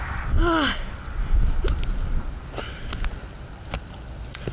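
A person's short cry with a thump about half a second in, then four sharp clicks spread over the next few seconds.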